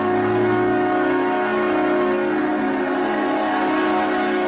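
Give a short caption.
Vehicles passing with an engine revving up.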